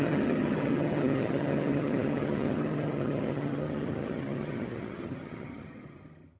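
Kubota G6200H diesel lawn tractor running steadily while mowing tall grass. The sound fades gradually and then cuts off abruptly near the end.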